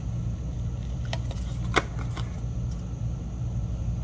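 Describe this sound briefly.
Small craft scissors snipping through paper: a few short, sharp snips.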